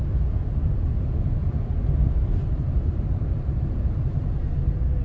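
Steady low rumble of a moving car heard from inside the cabin: road and engine noise while driving.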